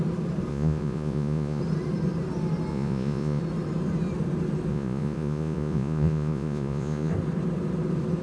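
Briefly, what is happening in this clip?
Steady, even hum of an Airbus A320 at taxi idle, its twin CFM56-5A engines running, heard inside the cabin from a seat over the wing.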